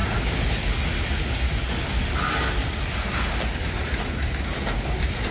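Freight train of boxcars rolling slowly past, a steady low rumble of steel wheels on rail, with a brief high squeal about two seconds in. The train is slowing as it pulls onto a siding.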